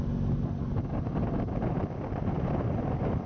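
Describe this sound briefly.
Tow boat's engine running steadily at skiing speed, with wind buffeting the microphone and the rush of water from the wake.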